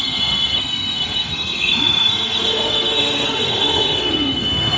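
Many motorcycle engines running as a dense column rides past, with a steady high-pitched tone over them. A passing engine drops in pitch at about four seconds in.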